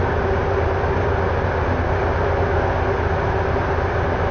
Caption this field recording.
recorded on night ferry trelleborg - travemuende, august 10 to 11, 2008.